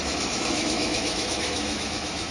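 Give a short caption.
Meitetsu electric train running on the rails: a steady rumble with the wheels clacking over rail joints, roughly in pairs.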